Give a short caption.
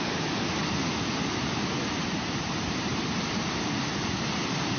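Manavgat River waterfall: water pouring over a wide, low rock ledge, a loud, steady rushing noise that does not change.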